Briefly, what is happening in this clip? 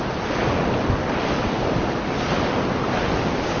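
Ocean surf breaking and washing up a flat sand beach as a steady wash with no distinct crashes, with wind noise on the microphone.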